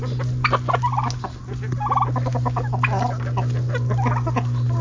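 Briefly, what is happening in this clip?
Chickens clucking softly while pecking at banana peels, with many short clucks and sharp pecking clicks. A steady low hum runs underneath.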